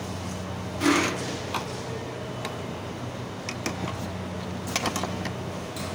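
Wiring and plastic connectors on a hybrid battery pack being handled by hand: scattered small clicks and rustles, one louder knock about a second in, over a steady low hum.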